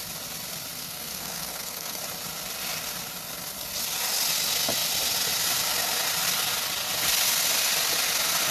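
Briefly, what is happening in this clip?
Spice-marinated fish fillets frying in oil in a nonstick pan.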